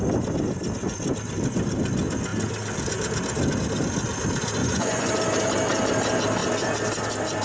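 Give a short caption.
Heavy diesel engines of field-drainage machinery running steadily: a tracked drain-laying machine and a tractor working in the field.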